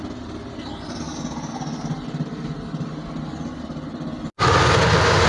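A passenger bangka's engine running steadily with a low pulsing drone. About four and a half seconds in it drops out for an instant and comes back much louder and closer.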